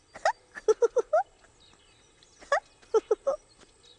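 A run of short, high, squeaky chirps, each rising quickly in pitch. They come in quick clusters: one about half a second in, a group of four around one second, then three or four more near the end.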